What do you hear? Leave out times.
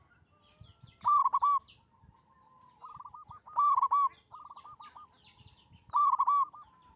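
Zebra dove (perkutut) cooing.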